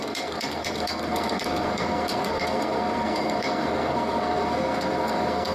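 Light clicks and ticks from a hydraulic cable crimper as its pump handle is worked to close the dies, several in quick succession at first, then sparser. Underneath runs the steady hum of a workshop heater.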